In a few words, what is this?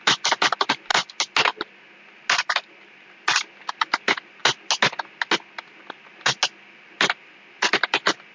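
computer keyboard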